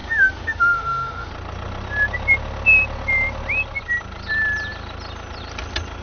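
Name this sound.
tractor engine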